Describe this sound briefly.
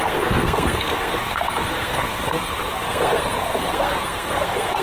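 Stream water sloshing and lapping around people wading chest-deep.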